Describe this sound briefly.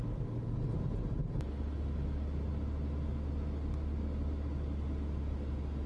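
A car driving, with a steady low engine and road rumble.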